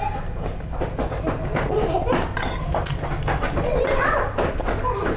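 Steel spoon clinking and scraping against a stainless steel bowl of curry as it scoops, with several sharp clinks, the loudest about two and a half and three and a half seconds in.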